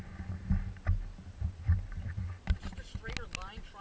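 BMW E39 M5's V8 engine running at low speed, heard as a steady low hum from inside the cabin. Several sharp knocks and clicks break in, the loudest near the end.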